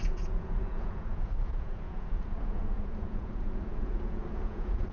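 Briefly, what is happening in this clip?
Outdoor ambience dominated by a steady low rumble.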